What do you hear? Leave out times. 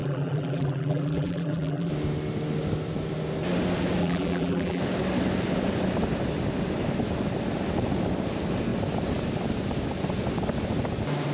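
Motorboat engine running steadily as the boat travels across the water.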